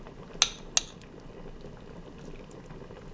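Two sharp clinks of a metal spoon against a ceramic plate or bowl, about a third of a second apart, over a steady low background hiss.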